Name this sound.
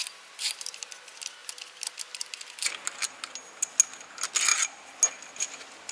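impact wrench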